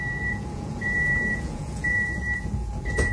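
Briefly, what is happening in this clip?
Door-closing warning on an MCC Lastochka electric train.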